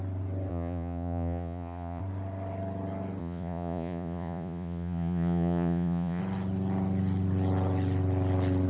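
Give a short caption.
Cessna 172 Skyhawk single-engine propeller plane flying over.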